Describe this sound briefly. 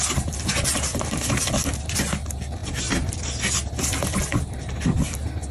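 Silicone spatula stirring dough in a stainless steel bowl: faint, irregular scrapes.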